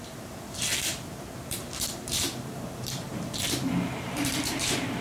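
A fork pressing crisscross marks into balls of cookie dough on baking paper on a metal baking tray: a series of short, scratchy strokes at uneven intervals, the loudest about half a second in.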